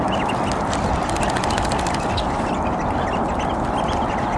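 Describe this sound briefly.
A steady din of many ducks quacking together, with short, high calls of other birds scattered through it.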